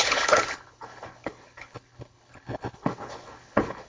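Thick padaek (fermented fish sauce) pouring and splashing from a plastic bowl into a large aluminium stock pot, stopping about a second in. A few short knocks and scrapes of a spatula against the bowl and the pot follow.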